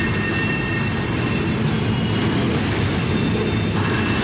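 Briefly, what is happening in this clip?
CSX intermodal freight train rolling past with a steady low rumble of wheels on rail, overlaid with high-pitched wheel squeal.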